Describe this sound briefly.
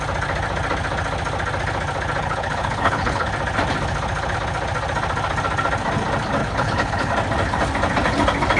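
The diesel engine of a small narrow-gauge locomotive running as it moves slowly along the track.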